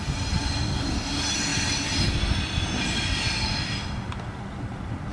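Wheels of Bluebird railcar 257 squealing as it rounds a curve, a shrill high squeal over the railcar's low rumble. The squeal swells about a second in, dies away about three and a half seconds in, and picks up again near the end.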